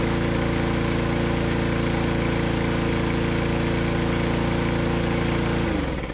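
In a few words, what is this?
lawn mower engine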